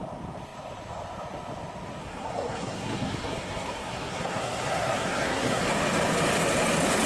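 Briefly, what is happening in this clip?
Freight train of tank wagons hauled by a T448p diesel locomotive approaching and passing.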